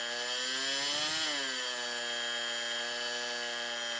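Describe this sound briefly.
OS .61 FSR two-stroke glow engine running steadily at high speed.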